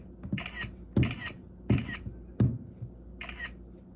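Water splashing in short bursts as a phone is plunged up and down in a plastic tub of water, with three sharp knocks of the phone against the tub a little after one second, at about two seconds and again half a second later.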